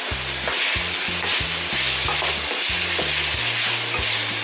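Diced pork and liver sizzling in a nonstick frying pan while a wooden spoon stirs them. Short scrapes and knocks of the spoon against the pan come through the steady frying hiss.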